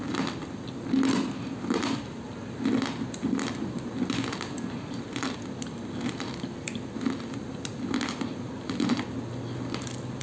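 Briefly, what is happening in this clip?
Dry edible clay (koksol) crunching as it is bitten and chewed close to the microphone.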